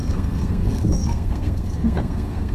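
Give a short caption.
Small boat rocking at sea: a steady low rumble of water and wind on the hull.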